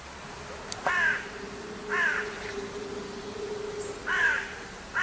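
A crow cawing four times, each caw short and falling in pitch, over a faint steady low tone.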